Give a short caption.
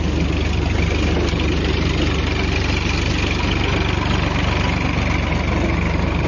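Tractor diesel engine running steadily while it pulls a conveyor-type potato planter.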